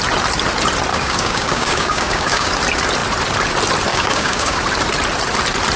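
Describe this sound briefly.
Steady rain falling on a lake: a dense patter of individual drops over an even hiss.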